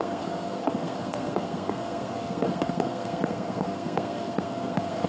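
Stylus tip tapping and clicking on an iPad's glass screen during handwriting: a string of faint, irregular sharp clicks, about three a second, over a steady low hum.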